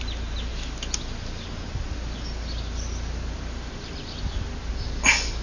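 Steady low outdoor background rumble. A single small click comes about a second in, faint high bird chirps follow in the middle, and a short rustling hiss comes near the end.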